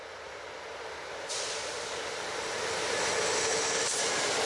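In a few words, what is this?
train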